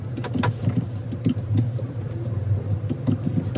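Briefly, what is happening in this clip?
Typing on the ASUS ROG Zephyrus G14 laptop's keyboard: an irregular run of light key clicks with a few louder taps, over a low steady hum.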